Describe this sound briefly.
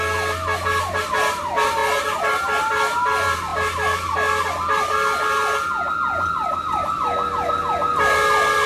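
Fire and rescue vehicle sirens sounding continuously, several at once: slow rising-and-falling wails overlap fast repeating yelp sweeps.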